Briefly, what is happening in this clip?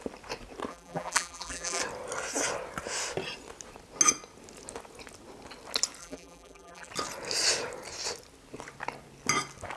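Crunchy bites into fried chicken wings and chewing, heard close up through a clip-on microphone.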